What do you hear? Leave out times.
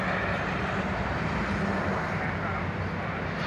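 Busy city street: a steady wash of traffic noise with low engine rumble and indistinct voices of passers-by.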